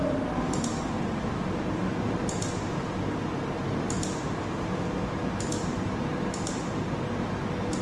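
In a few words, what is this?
computer mouse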